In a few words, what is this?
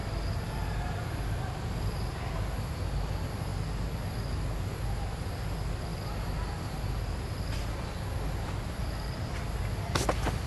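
animal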